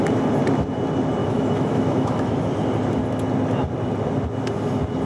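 Cabin noise inside a Bombardier CRJ-900 rolling along the ground: a steady rumble of the wheels on the pavement under the hum of its rear-mounted turbofan engines, with a few low thumps from the wheels.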